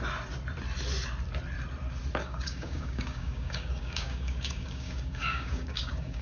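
Chicken wings being eaten: scattered small clicks of chewing and mouth noises over a steady low hum.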